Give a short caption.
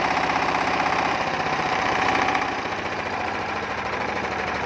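Yanmar TS230H-di single-cylinder horizontal diesel engine running steadily with a rapid knocking beat.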